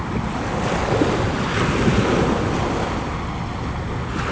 Rivedoux-Plage, France - The bridge beach
Recording of the small waves near the bridge of Ré.
May 2018